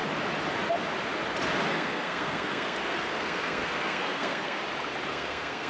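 Shallow surf washing in over the sand at the water's edge, a steady hiss, with a brief tick about half a second in.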